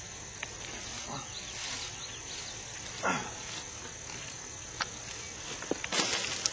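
Insects trilling steadily in a swamp, with the crackle and rustle of dry grass and cattail nesting material being pulled apart by hand, and a louder rustle about five and a half seconds in.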